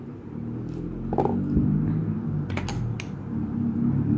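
A few light clicks of wooden drawing pencils being picked up and knocked together, three in all with the last two close together, over a faint steady low hum.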